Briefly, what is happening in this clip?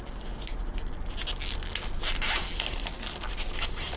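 Scissors cutting into the clear plastic shrink-wrap on a heart-shaped toy container.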